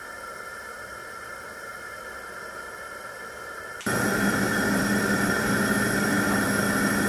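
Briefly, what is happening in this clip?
Gas burner under a pot of water boiling a deer skull.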